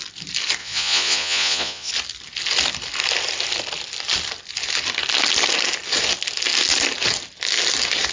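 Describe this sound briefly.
Crunchy purple glitter slime, Mongle Factory's 'Asak Galaxy', being stretched, folded and squeezed by hand.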